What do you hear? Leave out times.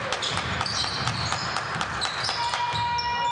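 Basketball game in a gym: the ball bouncing and sneakers squeaking on the hardwood floor, with players' shouts.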